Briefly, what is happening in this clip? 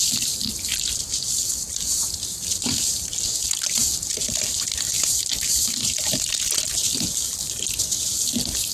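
Dry sand and crumbled cement lumps crushed by hand and poured into a basin of water: a continuous fizzing hiss of grains pattering onto the water, full of small crackles, with an occasional heavier low thud.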